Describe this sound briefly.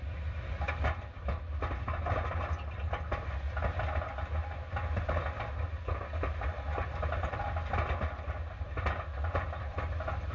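Onboard sound of a long-travel Subaru Outback racing over a rocky dirt track: a deep rumble with constant rattling and clatter from stones and the suspension. It starts quieter just after the cut and builds steadily louder as the car picks up speed on the rough ground.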